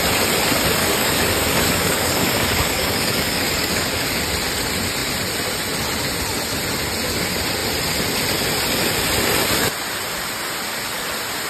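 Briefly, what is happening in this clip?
Waterfall: a steady, dense rush of water pouring down over rock.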